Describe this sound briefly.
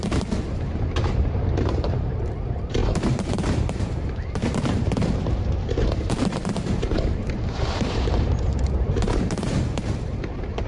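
A fireworks display at full barrage: aerial shells bursting in rapid succession, a dense, unbroken run of booms and crackles.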